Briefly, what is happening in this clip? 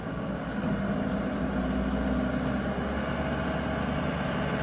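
Diesel engines running: a Kobelco SK75 excavator at work and a dump truck.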